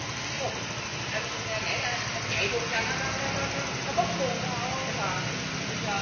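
Fuel-injected scooter engine idling steadily, a low even hum, with faint voices in the background.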